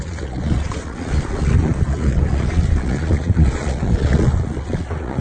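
Wind buffeting a phone's microphone: a loud, gusty rumble that rises and falls unevenly, with no steady tone.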